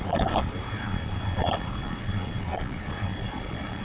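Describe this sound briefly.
Sharp computer mouse clicks at scattered moments, several in quick pairs and a quick run of four, over a faint steady low hum.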